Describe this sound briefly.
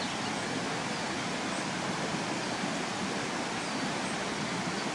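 Steady, even hiss.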